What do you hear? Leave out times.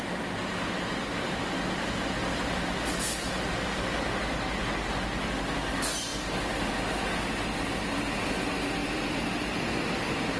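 NR class diesel-electric locomotive and its stainless-steel passenger carriages rolling past the platform: a steady low engine and wheel rumble with a few sharp clicks early.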